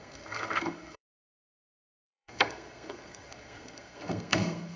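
Clicks and handling noise as the presser foot is changed on a Janome Green 19 sewing machine. The loudest, sharpest click comes about four and a half seconds in, as the snap-on buttonhole foot clicks into place.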